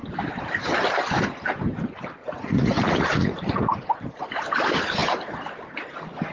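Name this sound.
water splashing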